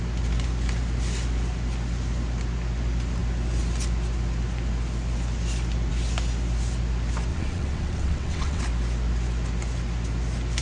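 A steady low hum throughout, with soft, scattered paper rustles and light taps as the pages of a handmade junk journal are handled and turned.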